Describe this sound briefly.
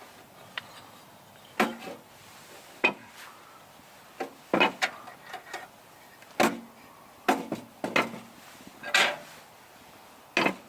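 Split wooden kindling knocking and clattering against a Pomoly metal tent stove and against itself as it is fed into the firebox.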